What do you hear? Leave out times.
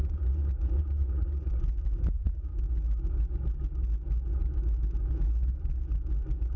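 Steady low rumble of road vibration and wind picked up by an action camera mounted on a road bike's handlebars as the bike climbs a paved road.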